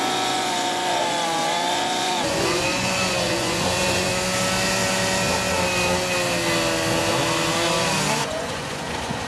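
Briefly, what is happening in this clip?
Two-stroke chainsaw running at high revs, its pitch sagging and recovering as it cuts under load.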